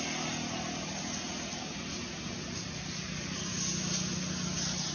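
Steady engine hum under a hiss, like a motor vehicle running nearby, swelling slightly about three and a half seconds in.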